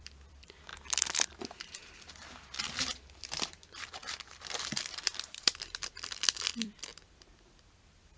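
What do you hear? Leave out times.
Thin clear plastic bag around a cosmetic compact crinkling and rustling in irregular bursts as it is handled.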